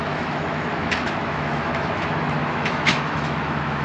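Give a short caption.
Small single-cylinder motorcycle engine running under way, with steady wind noise over the microphone and a few short clicks.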